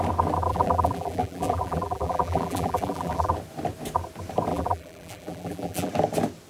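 Hands rolling a coil of air-drying clay back and forth on a wooden tabletop, palms and clay rubbing against the wood.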